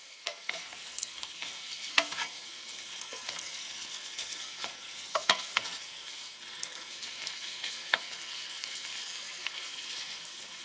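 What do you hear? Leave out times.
Shrimp sizzling in butter and garlic in an electric skillet, with the scrapes and knocks of a wooden spoon and spatula stirring them.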